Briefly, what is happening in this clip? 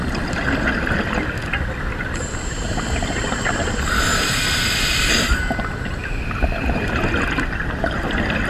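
A scuba diver breathing through a regulator underwater.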